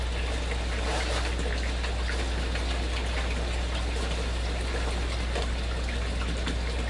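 Water trickling and splashing steadily down through aquaponic grow towers, with a constant low hum beneath and a few faint ticks.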